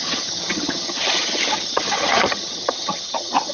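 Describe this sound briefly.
A wooden plank door is handled and swung open, with several sharp knocks and scrapes, while chickens cluck inside the greenhouse coop.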